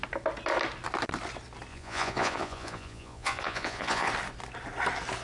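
Knife slicing across the top of a mylar food-storage bag, then the foil bag crinkling in several spells as it is handled and pulled open.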